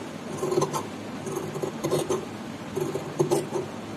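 Large tailoring scissors snipping through a folded white pattern sheet: a series of short, crisp cuts, about seven in all at an uneven pace.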